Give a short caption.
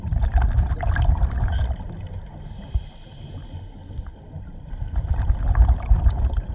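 Scuba diver breathing through a regulator underwater.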